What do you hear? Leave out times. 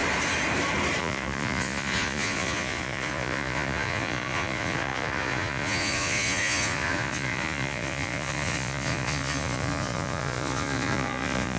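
Freight train rolling past at close range: the steady rumble and clatter of freight car wheels on the rails, with some wheel squeal.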